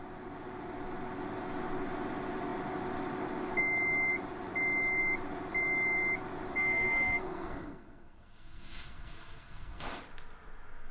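Microwave oven running with a steady hum, then four beeps about one a second, the timer signalling the end of the cycle; the hum cuts off about seven and a half seconds in. A soft thump and a few light knocks follow near the end.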